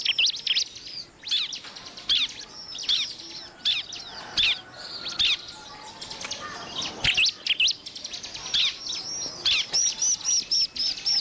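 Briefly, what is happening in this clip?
Bar-winged prinia (ciblek) calling in an excited, busy chatter of sharp, high, arching notes, the agitated 'ribut' call used as a lure for wild prinias.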